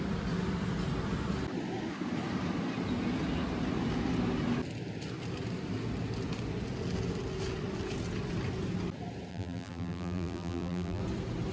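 Steady background hum of a large warehouse store, a low rumble with a faint murmur in it, changing level abruptly about one and a half, four and a half and eight and a half seconds in.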